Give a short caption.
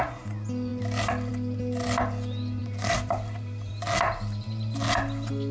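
Knife chopping an onion on an end-grain wooden cutting board.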